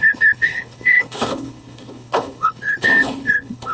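A person whistling a short tune: a string of short, clear notes that climb step by step and later fall back, with a couple of brief rustling noises in between.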